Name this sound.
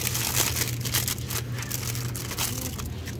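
cellophane wrapper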